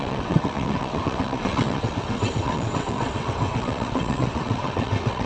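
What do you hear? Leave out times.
Passenger train running on the rails, heard from aboard: a steady rumble with wheels clattering over the rail joints, growing gradually quieter as the train slows on its approach to a station.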